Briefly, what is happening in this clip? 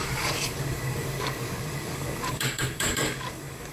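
Metal ladle stirring soup in a stainless steel pot, clinking against the pot now and then.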